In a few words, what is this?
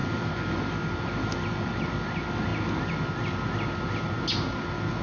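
cow eating hay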